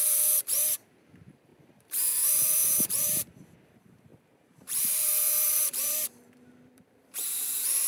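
Cordless drill pre-drilling screw holes in a wooden gate post: four separate runs of the motor, each about a second and a half with a steady pitch, and each ending with a brief break and a short restart.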